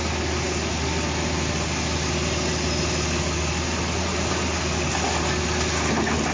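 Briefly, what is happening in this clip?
Diesel engines of a Tata Hitachi Zaxis 220 LC excavator and a farm tractor running steadily.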